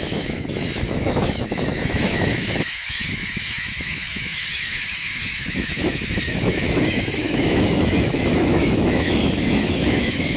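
Wind rumbling on a phone's microphone, easing for a few seconds about three seconds in, with the calls of a gull colony wheeling overhead behind it.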